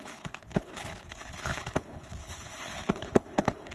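Aerial fireworks bursting: a string of sharp bangs over steady crackling, the bangs coming quicker near the end.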